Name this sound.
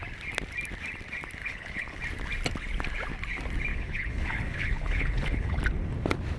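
fishing reel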